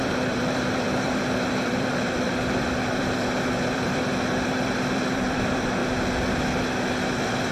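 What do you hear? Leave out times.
Combine harvester running steadily, a constant engine drone with an even, unchanging hum.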